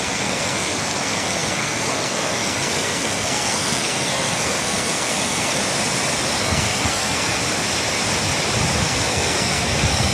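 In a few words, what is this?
stream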